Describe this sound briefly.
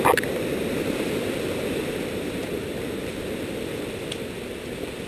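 A high-running creek rushing steadily, growing gradually fainter.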